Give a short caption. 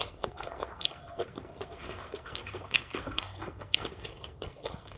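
A person chewing and crunching food close to the microphone: a steady run of small, sharp clicks and crunches.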